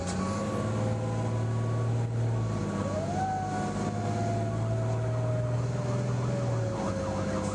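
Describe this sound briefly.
Fire engine's siren wailing, heard from inside the cab.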